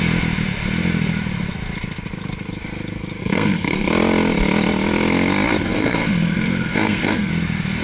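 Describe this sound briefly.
Dirt bike engine ridden along a rough trail.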